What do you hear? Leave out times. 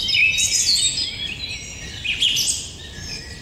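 Several songbirds singing at once.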